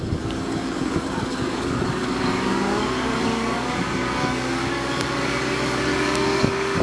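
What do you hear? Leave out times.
Cat 907H compact wheel loader's diesel engine running under load as it drives across sand carrying a long steel pipe on its forks, the engine note rising and falling.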